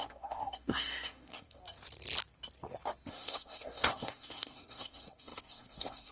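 A person sipping and swallowing sugarcane juice from a small plastic cup: slurps and swallows with many small mouth and lip clicks, close to the microphone.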